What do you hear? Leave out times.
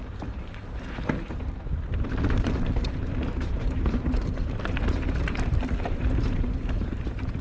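Mountain bike rolling fast along a trail, with wind rumbling on the GoPro's microphone and scattered ticks and knocks from the bike over rough ground.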